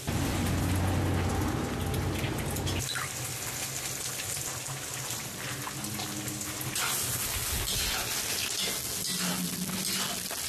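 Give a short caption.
Pieces of beef liver frying and sizzling in hot oil, with occasional small clicks as they are stirred.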